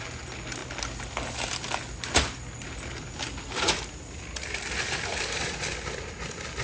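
Rustling and scattered knocks from sandbags being handled and moved, with one sharp thump about two seconds in and a smaller one about a second later.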